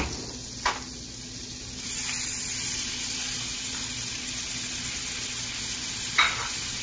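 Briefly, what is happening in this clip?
A metal spoon taps and scrapes against small steel ramekins and a cast iron skillet as chopped shallots, garlic and diced bacon go into melting butter.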